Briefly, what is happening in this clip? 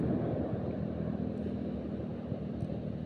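A boat's engine running steadily: a low hum over a rumbling background.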